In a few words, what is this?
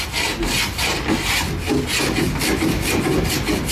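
hand rasp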